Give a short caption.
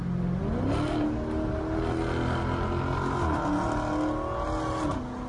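Dodge Challenger SRT 392's 6.4-litre HEMI V8 through a muffler-delete exhaust, heard from inside the cabin. It is running steadily.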